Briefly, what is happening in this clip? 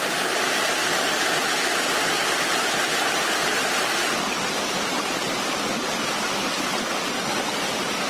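Rushing jungle stream: water pouring over and between rocks in a steady rush, its tone shifting abruptly a few times.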